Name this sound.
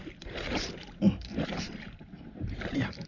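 fishing reel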